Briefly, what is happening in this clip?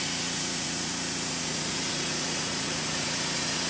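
Pressure washer spraying water: a steady hiss over the constant hum of its pump.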